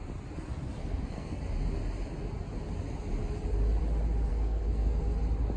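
Wind rumbling on the microphone aboard the Staten Island Ferry, over the ferry's steady running noise. The low rumble swells a little over halfway through, with a faint steady hum underneath.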